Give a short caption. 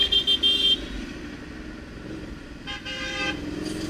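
Motorcycle engine running in traffic, its pitch rising and falling with the throttle, over a low wind rumble.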